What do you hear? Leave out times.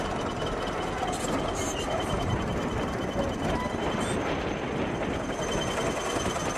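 Crawler bulldozer's diesel engine running close by, with a steady metallic rattle and a thin high whine over it.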